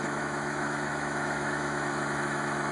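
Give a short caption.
Ford LGT-14D garden tractor's diesel engine running steadily.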